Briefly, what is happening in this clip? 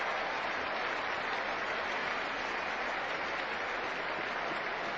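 Stadium cricket crowd applauding steadily, a dense, even clapping.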